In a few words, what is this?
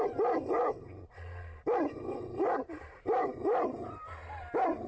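dog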